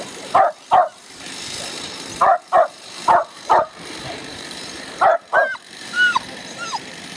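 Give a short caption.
Border collie–kelpie cross barking over and over in short excited volleys, with high whines between some barks, as it is held back eager to chase the lure.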